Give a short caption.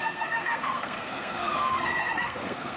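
Automated side-loading garbage truck running.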